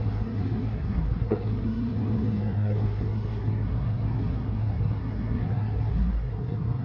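Sumitomo 210 crawler excavator running steadily as it digs into loose dirt, a low engine hum with tones that come and go as the hydraulics work. One sharp knock about a second in.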